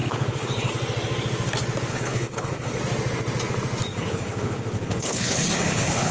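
Motorcycle engine running at low speed with a steady low pulsing beat and a few light clicks; about five seconds in, a sudden louder rush of noise sets in.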